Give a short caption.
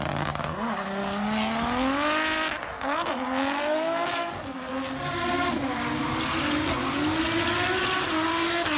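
Drift car engines, among them a VR6-swapped BMW E36's narrow-angle V6, revving up and down over and over through long slides, with tyres squealing.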